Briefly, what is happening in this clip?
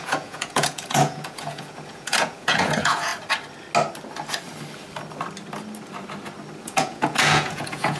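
Plastic case of a battery charger being pried apart with a spudger: irregular sharp clicks and plastic knocks as the tool works along the seam.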